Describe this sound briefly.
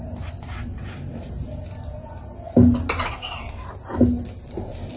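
Table knife and buttered buns on a non-stick tawa.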